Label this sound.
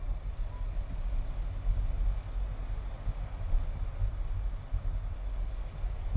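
car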